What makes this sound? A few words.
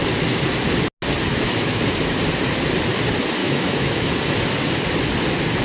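waterfall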